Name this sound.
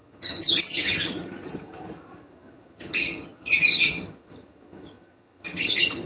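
bird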